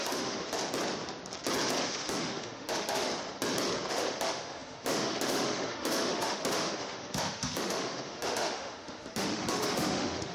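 Aerial fireworks going off in a dense, loud barrage: shell bursts come several a second and overlap with no let-up, as in a fireworks finale.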